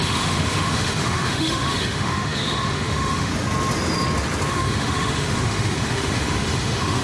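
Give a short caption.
Train horn blowing at a level crossing.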